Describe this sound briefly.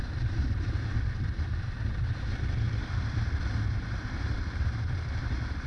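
Yamaha Ténéré adventure motorcycle being ridden at steady road speed: a continuous low engine drone under an even rush of wind on the microphone.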